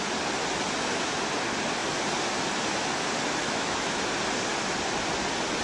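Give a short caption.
Steady, unbroken rush of the Ganga's headwater river, the Bhagirathi, a fast glacial torrent tumbling over boulders.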